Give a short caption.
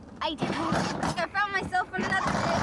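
Battery-powered Kid Trax Kia Soul ride-on toy car driving over asphalt: its motor and wheels make a steady running noise.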